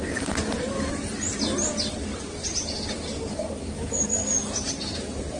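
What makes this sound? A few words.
bird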